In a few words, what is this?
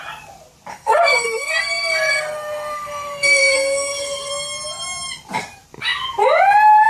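dog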